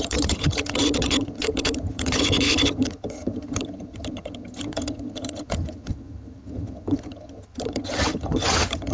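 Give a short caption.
Hand scraping on the wooden chest's surface: clusters of irregular scraping strokes with short pauses, over a faint steady hum.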